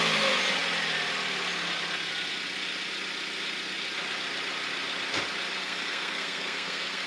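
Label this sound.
car engine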